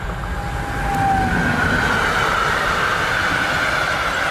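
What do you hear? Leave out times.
DB Cargo Class 189 electric locomotive hauling a freight train with car-carrier wagons past at speed. The noise builds as it approaches.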